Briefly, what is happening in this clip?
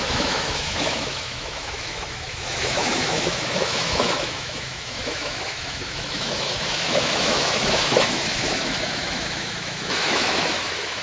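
Small sea waves washing onto a sandy beach.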